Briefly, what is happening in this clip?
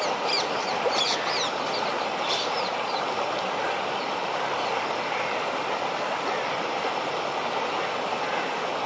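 Shallow river water rushing steadily over rocks in small rapids.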